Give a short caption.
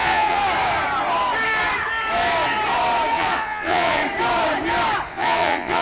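Loud crowd of protesters shouting together.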